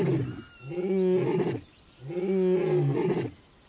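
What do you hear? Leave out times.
Male African lion roaring.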